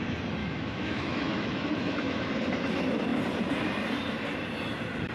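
Double-stack intermodal container freight train rolling past, its wheels on the rails making a steady rumbling, rattling noise.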